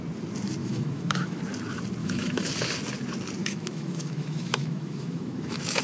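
Small plastic toy scoop digging and scraping in loose potting soil: a scattering of soft scrapes, crunches and light clicks over a low steady background.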